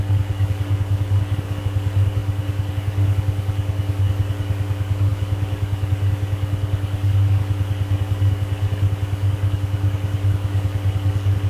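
Steady low electrical hum with a rapid, even pulsing and a few faint steady higher tones: the background noise of an air traffic control radio recording between transmissions.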